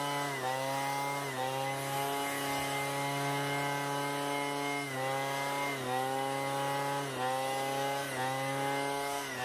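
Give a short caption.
Small gasoline engine on lawn equipment cutting tall grass.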